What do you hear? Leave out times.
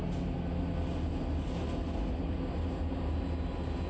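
Scania K230UB city bus heard from inside the cabin while under way: a loud, steady low drone from its rear-mounted engine and drivetrain.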